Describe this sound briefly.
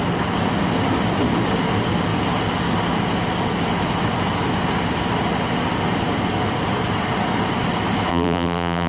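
Steady cabin noise inside an E5 series Shinkansen travelling at speed: an even rumble of running noise with a constant low hum, unchanging throughout.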